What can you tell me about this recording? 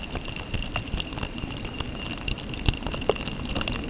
Soundscapes > Nature
Moss Movement with Bird Resonance
A recording of the sounds that moss makes inside itself. A distant bird can be heard resonating as well. Recorded using a Metal Marshmellow Pro contact mic and a Zoom F3 field recorder.
ambient, bird, contact-mic, field-recording, forest, moss, nature, plants, sound-design, woods